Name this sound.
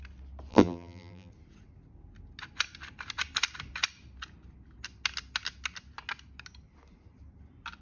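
mortise lock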